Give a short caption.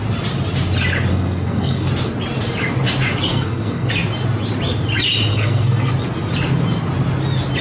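Budgerigars calling in short chirps and squawks while flapping their wings in a water dish, over a steady low hum.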